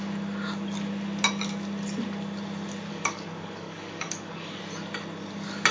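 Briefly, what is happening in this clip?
Metal spoon clinking against a china bowl as a toddler scoops up rice, with a handful of sharp clinks.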